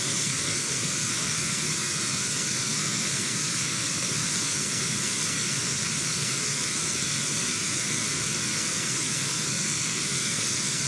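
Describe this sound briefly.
Steady rush of fast-flowing river water, an even hiss that does not change.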